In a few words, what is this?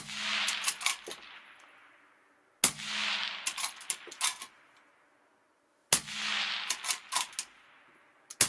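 rifle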